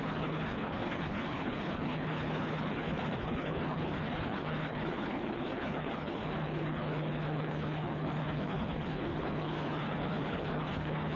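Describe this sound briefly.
A motorcycle riding along a road, picked up by a mirror-mounted camera's small microphone: a loud, steady rush of wind and road noise with the engine's low hum underneath.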